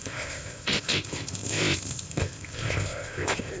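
A person retching and spitting after eating a Carolina Reaper pepper, in a few harsh bursts about a second in and again near two seconds.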